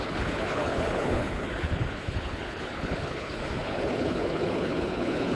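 Ocean surf breaking and washing over a sandstone rock ledge, a steady rush of white water pouring back off the rocks, with wind buffeting the microphone.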